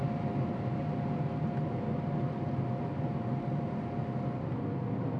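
Combine harvester running while harvesting corn, heard from inside its cab: a steady drone of engine and machinery, with a steady whine over it that drops lower near the end.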